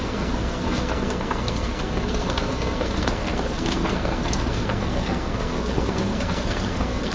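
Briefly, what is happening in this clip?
Skewered eel fillets sizzling over a glowing electric grill, with scattered sharp crackles and clicks over a steady low hum.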